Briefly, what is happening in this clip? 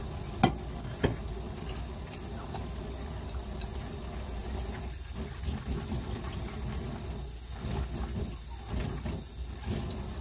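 Kitchen tap running into a stainless steel sink while white plastic cat water fountain parts are rinsed under it, the water splashing off them.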